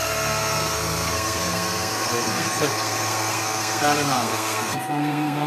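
Toyota Prius C's electric radiator cooling fan running with its repaired motor, a steady hum with a whine of several even tones. It is working again, set going by the air conditioner being switched on.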